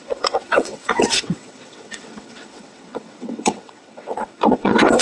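Open-end spanner working the nut on a bench lathe's tool-post clamp, with scattered light metal clicks. Near the end comes a louder clatter of metal parts with a brief ring as the clamp is lifted off its stud.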